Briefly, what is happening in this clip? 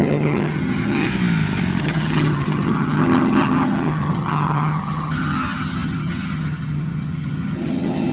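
Dirt bike engines revving, their pitch rising and falling repeatedly as riders accelerate and shift along the track, with more than one bike at times.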